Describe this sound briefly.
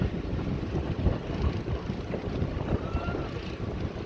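Strong wind buffeting the microphone, a gusty low rumble, with the sea moving below.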